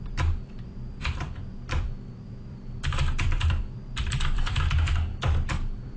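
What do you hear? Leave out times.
Typing on a computer keyboard: irregular runs of keystrokes broken by short pauses.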